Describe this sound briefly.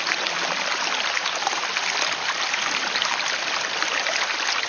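Small meadow brook flowing steadily, water trickling and splashing over a small drop close by.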